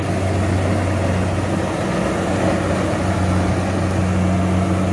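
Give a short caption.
Kubota SR40 rice combine harvester working through standing rice.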